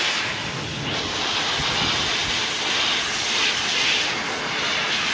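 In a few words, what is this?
noise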